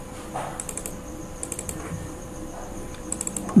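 Computer mouse buttons clicking in a few quick pairs: double clicks adding new nodes to a curve in drawing software, over a faint steady hum.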